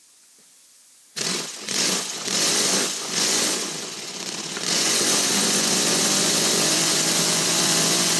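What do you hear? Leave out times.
3D-printed four-cylinder inline compressed-air engine driving a 10x5 propeller at 70 psi: a faint hiss of air.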